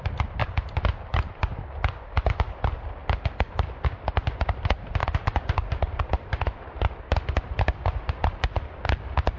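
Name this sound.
salute cannon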